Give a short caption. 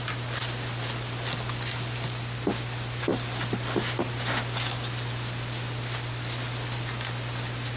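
Scattered light clicks and taps of rifle parts and tools being handled during a handguard rail install.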